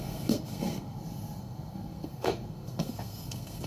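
A cardboard shipping box being opened by hand: several short, sharp snaps and knocks from the flaps and box walls. The loudest comes about half a second in and another about two and a half seconds in.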